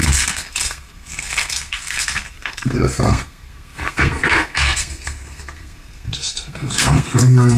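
Clear plastic bag crinkling as small plastic model-car wheels are handled and taken out, then light clicks of the wheels being set down on a wooden desk. A few short murmurs from the modeller come in at the start and near the end.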